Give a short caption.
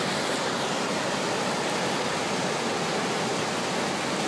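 Steady rushing of Punch Bowl Falls on Eagle Creek pouring into its pool.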